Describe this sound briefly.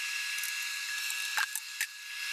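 Steady high-pitched electric whine made of several held tones over a hiss, with a few faint ticks.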